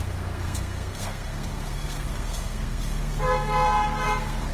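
A vehicle horn sounds once for about a second, a little past the middle, over the steady low hum of a running engine.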